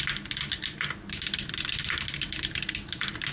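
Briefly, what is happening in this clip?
Typing on a Chosfox Fox65 custom mechanical keyboard built with Catmint 50g switches on an FR4 plate, no foam, gasket/top-mount structure and GMK Rainy Day keycaps: a fast, steady run of keystrokes with a few short breaks.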